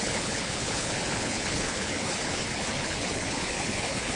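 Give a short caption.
Steady rushing of a muddy, rain-swollen mountain torrent pouring through a rocky gorge and over a waterfall.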